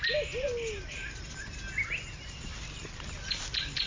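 Small birds chirping with short, quick calls over a steady outdoor background, with a few brief clicks near the end.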